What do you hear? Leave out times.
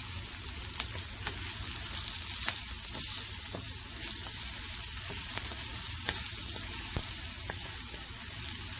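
Diced onions sizzling in hot oil in a stainless steel pan, steady throughout, with a wooden spoon stirring and now and then clicking or scraping against the pan.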